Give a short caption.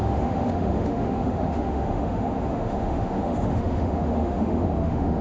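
SOR C 9.5 bus's diesel engine running under way, heard from inside the passenger cabin together with tyre and road noise. The low engine drone changes pitch a few times.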